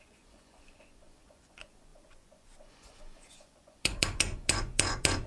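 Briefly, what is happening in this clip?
Light metal taps on a thin brass lighter shell as a nail-made dent tool is worked against it to push out dents: two quick runs of rapid taps.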